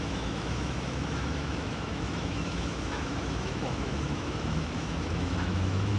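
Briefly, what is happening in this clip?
Steady outdoor background noise.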